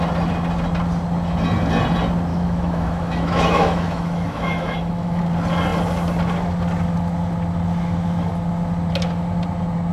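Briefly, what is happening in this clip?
Hydraulic demolition excavators' diesel engines running steadily. Several sharp cracks and crashes come as concrete is broken off a multi-storey concrete building frame.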